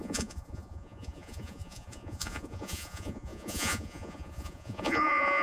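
A man straining hard, with a long held groan starting about four and a half seconds in, as he forces a breaker bar against the crankshaft pulley of a seized engine. Before the groan there are only faint scattered clicks over a low rumble.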